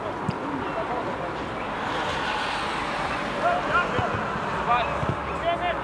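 Open-air football match ambience: scattered shouts from players across the pitch over a steady background rush that swells in the middle. There is a single sharp knock less than half a second in.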